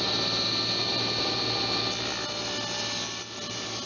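Table saw running with a steady whine, then ripping into an old wooden board partway through, the rougher cutting noise joining the whine as the board is pushed through the blade along a crack.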